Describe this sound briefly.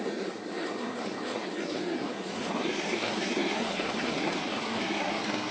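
Industrial chain-plate-fed wood chipper and its conveyors running, a loud steady mechanical din.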